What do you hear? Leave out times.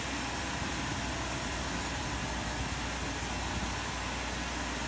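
Sawmill machinery running with a steady, even mechanical noise as timber is sawn.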